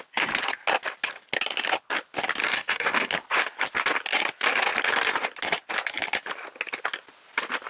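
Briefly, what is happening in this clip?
Makeup brushes clicking and rattling as they are picked up off a tabletop and dropped one after another into a clear plastic brush holder: a near-continuous run of light clicks, taps and scrapes of handles against the holder and each other.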